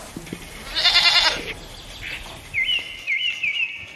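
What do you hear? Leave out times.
Goats bleating.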